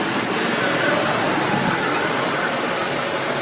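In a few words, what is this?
ambient noise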